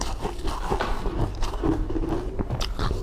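Crunching and chewing on a frozen sweet ice ball, with irregular sharp cracks as the ice breaks between the teeth.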